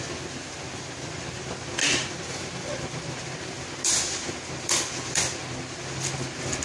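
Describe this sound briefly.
Eggs being cracked open: a string of sharp taps and cracks on eggshells, the loudest coming in small clusters with quiet pauses between.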